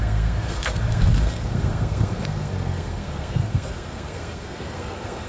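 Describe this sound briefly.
Low, uneven wind rumble on the microphone.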